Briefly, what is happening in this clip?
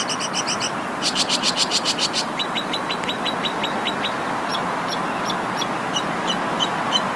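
Northern mockingbird singing, running through a string of varied phrases, each a quick series of repeated notes: a buzzy phrase, a fast trill, and runs of sharp downslurred chirps.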